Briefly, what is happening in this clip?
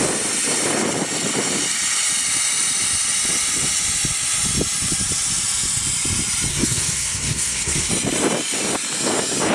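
Steam hissing steadily from the standing Kitson-built steam motor coach SMC1.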